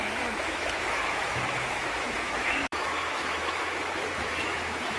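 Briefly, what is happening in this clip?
A stream running steadily, with three short bursts of crunchy chewing as fruit is eaten, the later two from a porcupine gnawing fruit.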